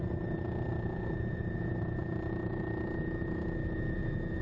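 Helicopter rotor and turbine heard from inside the cabin in flight: a loud steady drone with steady whining tones, a lower one coming in at the start.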